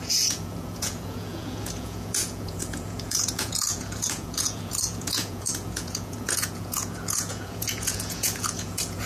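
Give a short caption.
Crab shells being cracked, bitten and picked apart by hand while eating, with chewing.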